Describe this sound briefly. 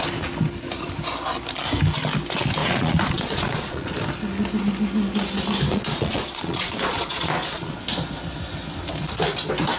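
Kittens playing on a wooden floor: plastic balls rattling around track toys, toys and paws knocking and skittering.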